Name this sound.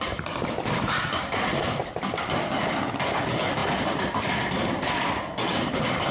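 paintball marker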